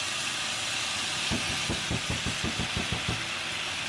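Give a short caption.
Steady sizzling hiss from a stovetop pan of onions and melting butter cooking in oil.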